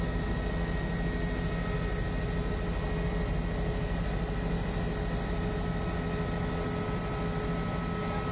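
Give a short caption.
Helicopter in flight: a steady, unchanging turbine whine and rotor drone, with several constant tones over a heavy low rumble.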